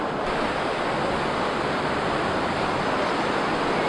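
Sea surf breaking and washing up a sandy beach: a loud, steady rush of foaming water.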